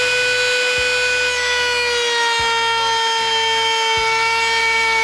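Table-mounted router running at full speed with a high, steady whine as a cedar board is fed along its bit to shape the edge; the pitch dips slightly about two seconds in.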